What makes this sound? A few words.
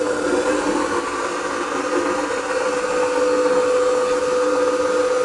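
stand mixer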